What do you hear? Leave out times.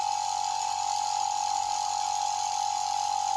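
Small cordless tyre inflator (Black & Decker Matrix inflator attachment) running steadily with a high hum, its compressor pumping up a wheelbarrow tyre toward 30 psi.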